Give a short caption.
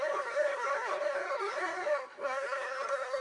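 Durango & Silverton K-28 2-8-2 steam locomotive No. 476 working hard as it approaches, its rapid exhaust beats growing louder.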